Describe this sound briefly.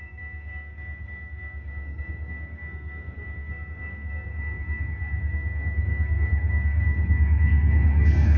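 Metra commuter train with a diesel locomotive approaching and passing close.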